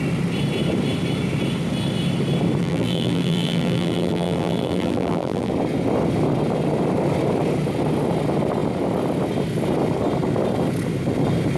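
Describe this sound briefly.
Small motorcycle engines running steadily at cruising speed, heard from a moving motorcycle with wind and road noise.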